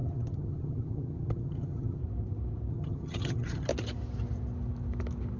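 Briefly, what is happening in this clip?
Steady low rumble with a constant mechanical hum, with a few faint clicks and scrapes.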